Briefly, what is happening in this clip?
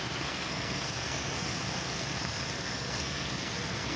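A river-taxi passenger boat's engine runs steadily, with water rushing past the hull.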